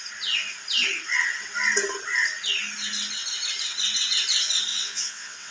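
Parakeet giving soft chirps and several short, falling squeaks, with a few sharp clicks in between.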